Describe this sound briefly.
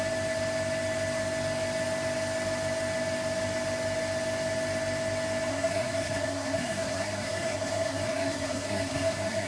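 Vacuum pump running steadily, holding vacuum on a resin infusion mould. It gives a constant hum with a steady high whine.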